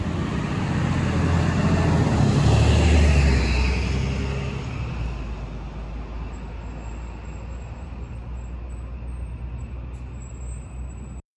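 City bus engine pulling away from the stop and passing close, loudest about three seconds in, then fading into steady street traffic. The sound cuts off just before the end.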